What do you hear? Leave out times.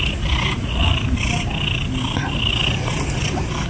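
Domestic cat purring quietly and steadily while having its head stroked.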